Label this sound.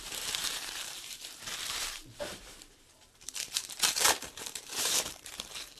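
foil wrapper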